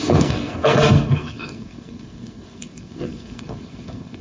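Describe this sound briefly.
Paper tissue being torn and crumpled by hand close to the microphone.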